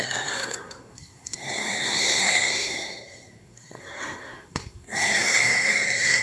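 A person breathing close to the microphone: two long, hissy breaths a few seconds apart, with a single click between them.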